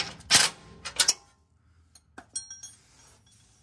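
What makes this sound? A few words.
bolts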